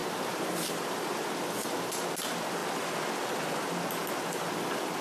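A few short scratches and taps of a wax crayon on paper over a steady background hiss, the strokes bunched in the first half and a couple of light taps a little later as the crayon is lifted away.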